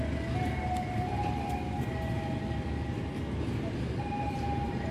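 Steady low rumble of an idling diesel passenger train standing at the station.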